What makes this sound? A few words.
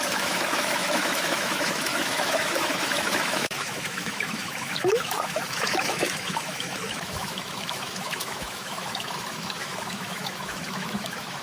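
stream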